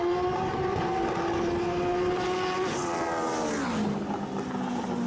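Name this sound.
race car engine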